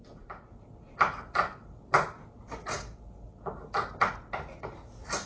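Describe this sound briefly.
A series of about a dozen sharp knocks and clacks of hard objects, at irregular intervals.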